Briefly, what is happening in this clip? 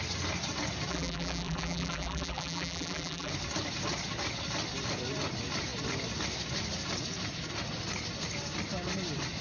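Chicken pieces frying in hot oil in a wok: a dense, steady sizzle full of small crackles, as a metal ladle stirs them.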